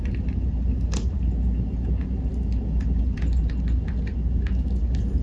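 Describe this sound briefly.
Pet rats nibbling and chewing food: a few faint, scattered crisp clicks over a low steady hum.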